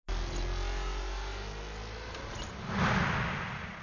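Sound-designed logo sting: a deep rumble starts suddenly with a slowly rising tone over it, swelling into a whoosh about three seconds in, then fading out.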